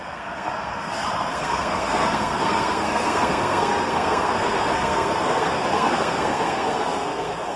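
Southern class 377 electric multiple unit passing through the station on the far line. The rumble and rush of its wheels on the rails builds about a second in, holds for several seconds and fades near the end.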